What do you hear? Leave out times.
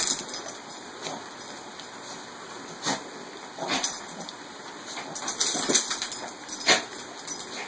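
Maltese dogs play-fighting, making short vocal noises in scattered bursts, with light clicks and scuffles in between.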